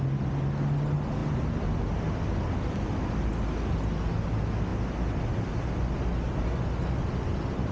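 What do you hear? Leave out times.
Steady road-traffic noise of passing cars and buses.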